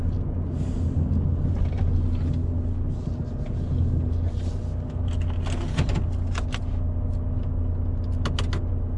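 Semi-truck's diesel engine running steadily with a low hum, with a few light clicks about five and a half and eight and a half seconds in.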